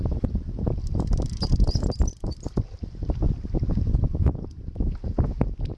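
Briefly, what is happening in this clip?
Wind buffeting the microphone on a boat at sea, a dense low rumble full of short knocks, with boat and water noise underneath.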